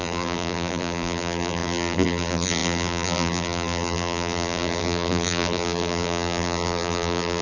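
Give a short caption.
Steady outdoor city background noise, a broad hum of distant traffic.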